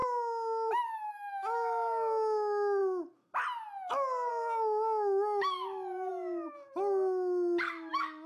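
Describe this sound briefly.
A Maltese dog howling: a long run of drawn-out howls, each starting high and sliding down in pitch.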